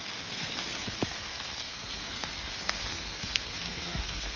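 Steady rain falling, with a few faint taps scattered through it.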